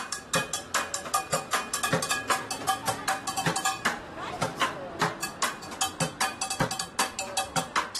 6th Ave and 35th Street
Pots and Pans Drummer on the corner of 6th and 35th. Bought him new sticks to play with, so talented.